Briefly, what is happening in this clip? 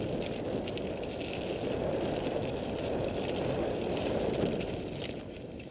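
Mountain bike riding down a gravel singletrack.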